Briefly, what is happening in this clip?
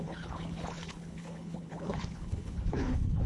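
Paddle blades dipping and splashing in lake water as a tandem kayak is paddled, stroke after stroke.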